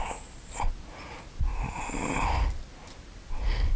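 A man breathing, with one long breath out about halfway through and a fainter one near the end.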